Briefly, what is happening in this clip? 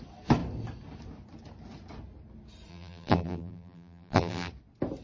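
Pick head axe chopping through an oriented strand board wall.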